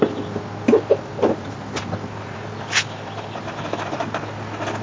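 Hard plastic lid of a Harbor Freight vibratory tumbler being handled: a few irregular knocks and clicks in the first three seconds, the loudest about a second in, over a faint low hum.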